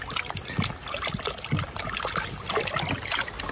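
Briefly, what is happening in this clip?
Raw lamb head and meat being rinsed by hand in a steel bowl of water: irregular splashing and sloshing as the pieces are rubbed and turned. Quieter later.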